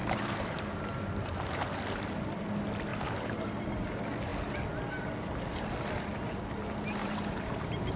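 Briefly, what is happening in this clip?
Steady outdoor background noise with a low hum, and a few faint short chirps and clicks scattered through it.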